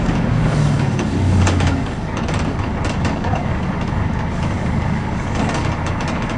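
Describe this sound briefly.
Volvo B10BLE single-deck bus heard from inside the saloon while it is driving.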